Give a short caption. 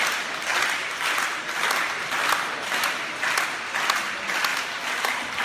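Crowd of spectators clapping: a dense, unbroken patter of many hand claps.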